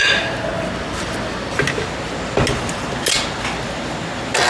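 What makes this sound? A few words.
stand mixer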